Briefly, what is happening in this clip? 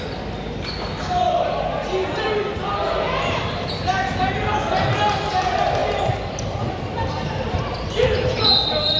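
Basketball game sounds in a gymnasium: a ball being dribbled on the hardwood court and sneakers squeaking, under steady crowd chatter and shouts.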